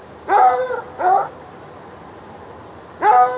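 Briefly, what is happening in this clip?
A hound barking.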